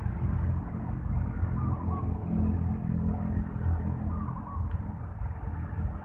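Low, steady engine rumble of distant road traffic, swelling slightly about two seconds in, with a few faint short chirps over it.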